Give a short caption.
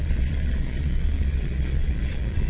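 Freight train cars rolling past with a steady low rumble.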